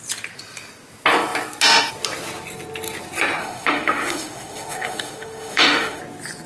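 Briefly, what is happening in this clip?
Antique safety razor blade sharpener's small metal case being handled on a steel workbench: irregular metallic clinks and knocks from the case, its hinged lid and its roller-and-gear mechanism, with quieter scraping between.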